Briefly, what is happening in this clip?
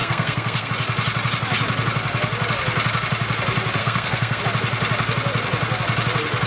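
Electric fish scaler running with a steady, rapidly pulsing motor hum while its head scrapes the scales off a grouper, giving scattered scratchy ticks.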